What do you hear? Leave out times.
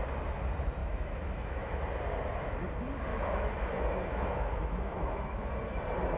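C-17 Globemaster III's four Pratt & Whitney F117 turbofans at takeoff power: a steady jet roar with a heavy low rumble as the transport climbs out.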